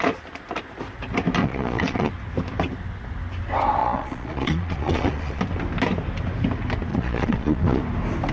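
Metal latches of an old hard-shell banjo case being worked open by hand: scattered clicks and knocks over a low steady hum.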